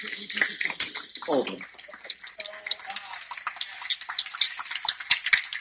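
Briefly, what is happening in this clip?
Audience applauding, a dense patter of many hands clapping, with a few voices among the claps.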